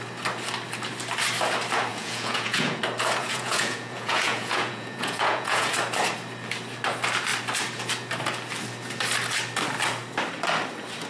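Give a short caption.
Kitchen work sounds from chocolate making: utensils, trays and containers being handled, with many short knocks and clatters.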